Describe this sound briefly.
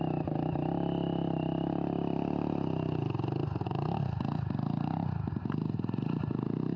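Dirt bike engine running hard on a trail ride, its pitch falling, holding and rising again as the throttle opens and closes, with some clatter over the engine.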